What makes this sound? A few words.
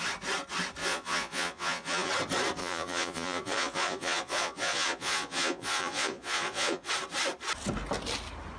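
hand saw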